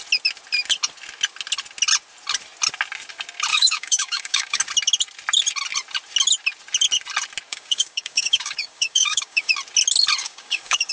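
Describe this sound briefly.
A dense, irregular run of rapid high-pitched squeaks and clicks with nothing low in it, the room's own sound played back at timelapse speed.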